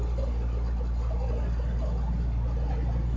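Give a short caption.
A steady low hum with a faint haze of background noise, holding an even level throughout.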